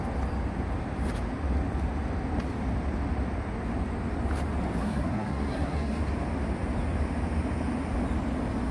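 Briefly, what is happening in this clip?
Steady rumble of road traffic, heavy in the low end, with no single vehicle standing out.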